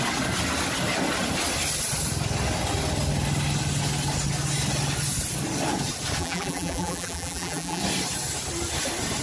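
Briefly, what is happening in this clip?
High-pressure water jet from a pressure-washer lance hissing as it blasts a car's tyre, steel wheel and wheel arch. The spray noise rises and falls as the jet sweeps across the different surfaces.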